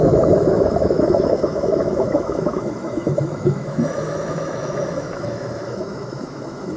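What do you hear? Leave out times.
Underwater ambience.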